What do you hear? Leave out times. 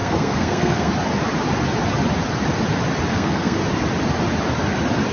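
Steady, even rushing noise that does not change, with no distinct events.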